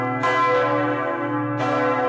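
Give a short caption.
Two large bronze church bells of 2.2 and 2.5 tonnes, cast by Lhéritier-Dubois, swinging in full peal at close range.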